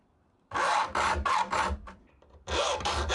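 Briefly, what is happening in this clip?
Triangular saw file rasping across the steel teeth of a Spear & Jackson crosscut hand saw during sharpening.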